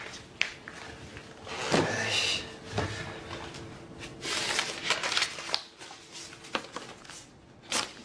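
Soft handling sounds: scattered light knocks and clicks, with a few stretches of rustling as sheets of paper are picked up and handled on a table.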